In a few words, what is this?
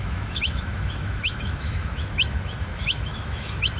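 noisy miner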